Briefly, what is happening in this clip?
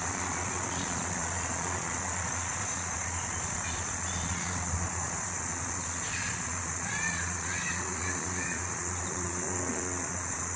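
Honey bees buzzing around an opened hive, over a steady high chirring of insects.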